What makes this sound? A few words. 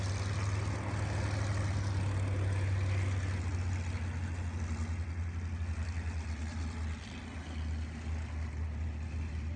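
race car engine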